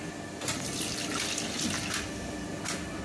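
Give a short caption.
Water poured from a plastic bottle into a small stainless steel bowl, a steady splashing pour with sharp ticks through it. The water is being measured out by the cupful.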